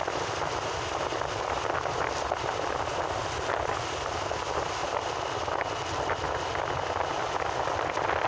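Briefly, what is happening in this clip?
Steady rushing noise of a car driving along a highway, heard from inside the cabin: tyre and wind noise at an even level, with no distinct events.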